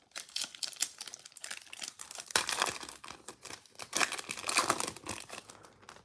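Foil wrapper of a Panini Prizm football card pack crinkling in the hands, then torn open with a louder rustling crackle past the middle.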